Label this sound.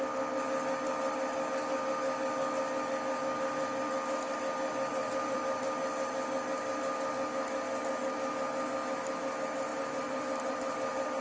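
oil press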